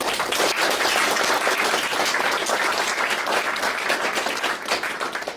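Audience applauding, a dense patter of many hands clapping that starts a moment in and dies away near the end.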